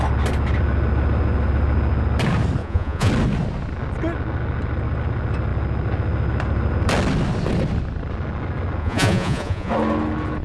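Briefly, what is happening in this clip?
Tank guns firing on a range: more than a dozen sharp gun reports, several coming in close pairs, over the steady low running of the Leopard 1 tank's engine.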